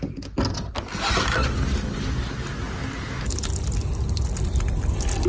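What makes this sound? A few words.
watering can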